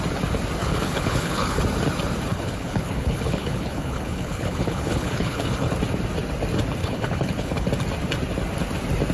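Strong gusty wind rumbling on the microphone, with irregular sharp slaps and clicks from a flag slapping against its flagpole. The sharpest slaps come about three seconds in and near the end.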